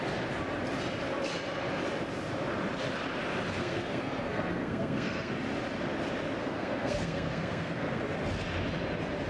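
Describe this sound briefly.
Indoor ice hockey game din: a steady rumble of skate blades on the ice, dotted with scattered clacks of sticks and puck, under the chatter of spectators.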